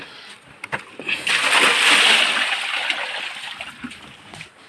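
Cows eating wet feed mash from a trough, with slurping and splashing in the watery mix. It is loudest about two seconds in, after a few short clicks.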